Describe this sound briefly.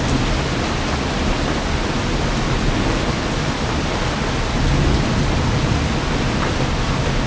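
Steady rain.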